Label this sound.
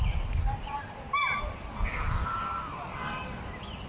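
chicken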